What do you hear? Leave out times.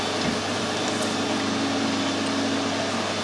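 Metal lathe running with a steady motor hum while cutting a bearing housing.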